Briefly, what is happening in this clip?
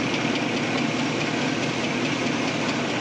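XY-OQ-7000K double-deck automatic serviette napkin folding machine running in production, a steady, fast mechanical clatter from its folding mechanism.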